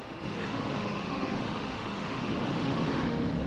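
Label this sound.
factory machinery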